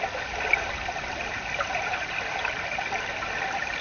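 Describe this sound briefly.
Muffled underwater ambience picked up by a submerged camera: a steady watery hiss with a couple of brief faint ticks.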